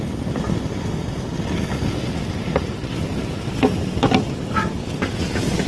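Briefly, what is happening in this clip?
Onions sizzling steadily in ghee and oil in a clay pot as sliced tomatoes are scraped in with a wooden spatula.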